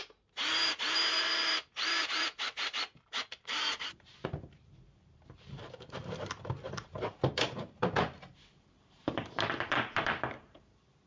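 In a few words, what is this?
power tool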